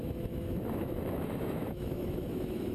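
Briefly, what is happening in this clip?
Motorcycle engine running at road speed under heavy wind and road noise, its note slowly rising as the bike gathers speed.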